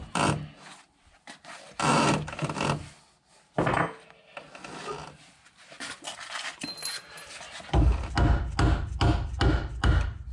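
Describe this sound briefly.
Irregular knocks, clunks and scraping as a van's front hub, brake disc and ABS sensor wire are handled and shifted during front suspension work, in bursts with short pauses between them.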